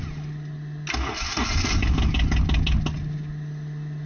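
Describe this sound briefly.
Cold start of an Arctic Cat diesel ATV engine. A steady hum comes first and returns between attempts.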